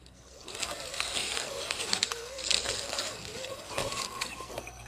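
Axial Jeep Wrangler RC crawler's electric motor and gears whining, the pitch wavering up and down with the throttle and load, over the crunch and crackle of its tyres rolling across dry leaves and twigs. It picks up a little under a second in.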